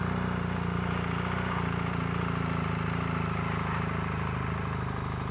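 BMW R 1300 GS boxer-twin engine idling steadily through a freshly fitted Akrapović slip-on muffler, with a full, even exhaust note.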